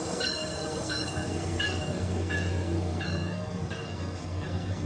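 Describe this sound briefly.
MARC commuter train passing close by, led by an MP36PH-3C diesel locomotive.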